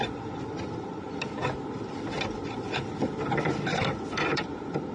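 Cloth rustling and scraping close to the microphone, with scattered light clicks and knocks over a steady background hiss. The clicks bunch together most densely about four seconds in.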